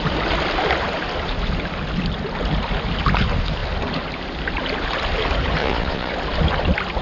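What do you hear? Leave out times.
Water rushing and splashing along the hull of a wooden sailing canoe moving fast through a light chop, with wind rumbling on the microphone.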